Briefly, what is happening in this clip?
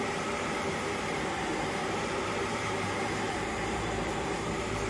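LPG gas torch burning with a steady, loud rush as its blue flame heats the aluminium rim of a bent scooter mag wheel so that it can be pressed straight.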